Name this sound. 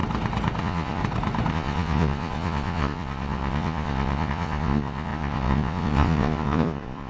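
car engine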